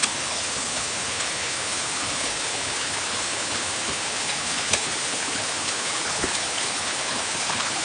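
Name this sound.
stream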